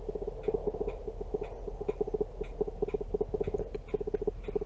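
Camera autofocus motor hunting: rapid, irregular clusters of small clicks and buzzing ticks, over and over, as the camera keeps trying to re-focus.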